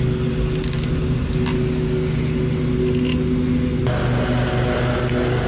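A steady low mechanical hum of several fixed tones, like an engine running nearby, with a few faint clicks. About three and a half seconds in, a brighter hiss joins the hum.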